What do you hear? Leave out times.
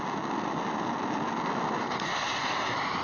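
A firework fuse is lit with a lighter: a sharp click.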